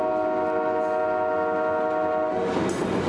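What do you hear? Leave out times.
Train noise from EMD E8A passenger locomotives passing at speed.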